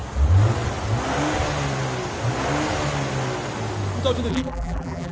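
BMW X1 M35i's 2.0-litre turbocharged four-cylinder through its factory exhaust, revved a few times: the pitch climbs and falls about a half to two and a half seconds in, then settles back toward idle. A smooth, very quiet sound with the stock mufflers and resonators in place.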